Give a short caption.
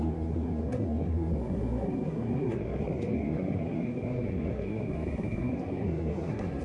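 Deutsche Bahn Intercity train in motion, heard from inside a passenger coach: a steady rumble of wheels on the rails.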